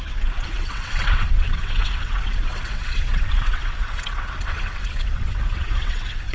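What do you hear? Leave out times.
Water splashing from kayak paddle strokes and lapping against an inflatable kayak, with wind rumbling steadily on the microphone.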